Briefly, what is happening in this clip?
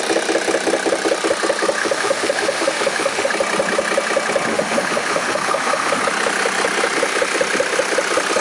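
Mercedes-Benz W210 E300 Turbodiesel's 3.0-litre straight-six diesel idling steadily with a rhythmic knocking.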